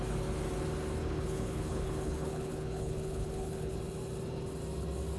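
RV fresh-water diaphragm pump running steadily under load, a constant hum, while tap water flows from the kitchen faucet into a plastic bottle.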